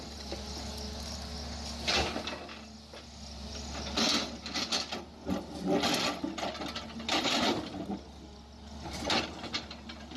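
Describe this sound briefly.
JCB tracked excavator's diesel engine running steadily while its bucket digs into a rocky hillside.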